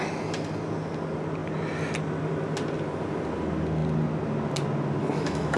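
A few sharp clicks and taps from hands handling a small plastic power-supply connector and small tools on a workbench, over a steady low hum.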